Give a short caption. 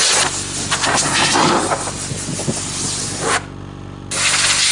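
Compressed air from an air-hose blow gun hissing as it blows a ride-on mower clean.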